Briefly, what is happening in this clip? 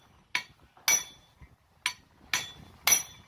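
A hand hammer striking the steel shaft of a 5 kg demolition hammer's gear and barrel assembly.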